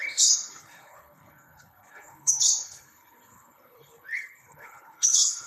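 Black-capped lory calling loudly: three shrill screeches a couple of seconds apart, two of them opening with a short rising note.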